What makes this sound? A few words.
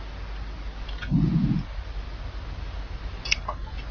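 computer mouse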